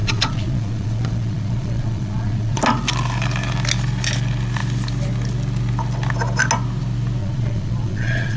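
Riello oil burner's motor humming steadily, with a handful of light metallic clicks and taps from handling its oil pump and nozzle fittings. Red fuel oil runs out of the pump's nozzle line into a catch bowl, a sign the motor is driving the oil pump.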